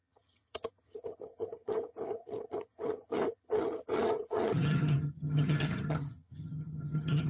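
Wooden toy truck being handled on a table: sharp clicks and knocks of wood on wood and tabletop. Then, from about four seconds in, its wooden wheels roll back and forth across the table in repeated rumbling pushes, each about a second and a half long.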